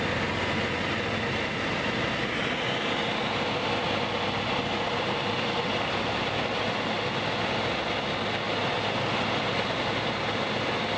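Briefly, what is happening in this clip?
Single-engine light aircraft's engine and propeller running steadily on final approach, heard inside the cockpit.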